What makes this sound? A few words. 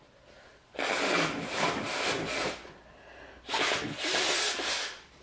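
nose blowing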